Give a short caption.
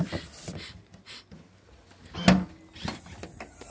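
Hands working the plastic housing and clips of a car's third brake light: a run of irregular clicks and knocks with scraping between them.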